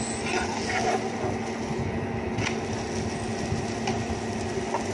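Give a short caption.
Steady low hum of an induction cooktop heating a paratha on a nonstick tawa, with a few short, sharp clicks now and then.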